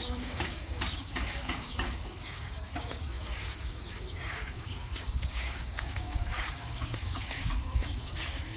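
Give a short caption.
A steady, high-pitched chorus of crickets and other insects, over a low rumble with a few faint knocks.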